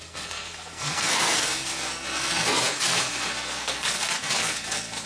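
Plastic wrapping rustling and crinkling in several swells as it is pulled and torn off a roll-packed compressed foam mattress, with a sharper crackle near the end.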